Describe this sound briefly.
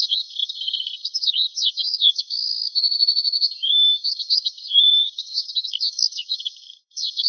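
Looped birdsong recording.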